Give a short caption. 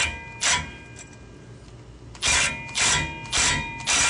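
Small cordless impact gun with a flathead bit hammering in short bursts on a seized, stripped rotor retaining screw. There are two quick bursts, a pause.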